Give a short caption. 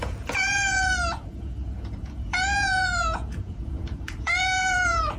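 Domestic cat meowing at a closed door to be let through: one faint short meow.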